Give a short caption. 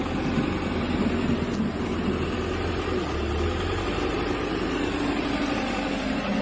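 Kramer wheel loader's diesel engine running close by, its pitch rising and falling a few times as the machine works and moves.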